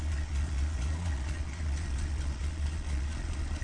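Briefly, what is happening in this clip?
1970 Chevrolet K/5 Blazer's carbureted engine on a cold start.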